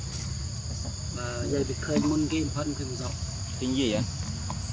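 Steady, high-pitched drone of an insect chorus, holding two even tones throughout.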